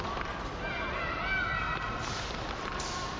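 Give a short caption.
A wooden wushu staff striking and slapping the carpeted competition floor, and a performer's feet stamping and landing, in repeated sharp impacts.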